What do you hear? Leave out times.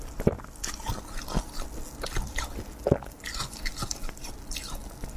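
Close-miked crunching and crackling of frozen cola slush ice being bitten and chewed, with the frozen chunk handled in the fingers.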